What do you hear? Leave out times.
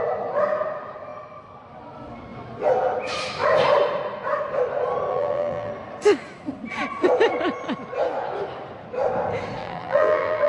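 A dog barking and yipping excitedly in repeated short runs while racing through an agility course.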